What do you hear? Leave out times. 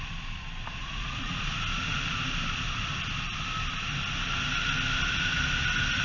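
Wind rushing past a hang glider under aerotow, mixed with the steady drone of the tow plane's engine.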